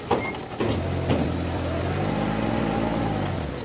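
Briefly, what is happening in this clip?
Forklift engine revving up and down again and again as the hydraulic levers of the paper roll clamp are worked, its pitch rising and falling in long swells. A high alarm beeper sounds in several short runs of quick beeps, and there are a few sharp knocks.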